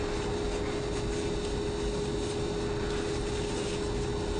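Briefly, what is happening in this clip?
Room tone: a steady low hum over faint hiss, with a few faint soft ticks.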